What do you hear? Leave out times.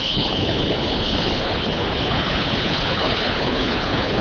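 Steady rushing of wind on the microphone of a camera carried at speed down a zipline.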